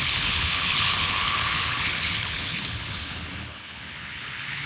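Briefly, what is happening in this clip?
N-gauge model trains rolling along the track.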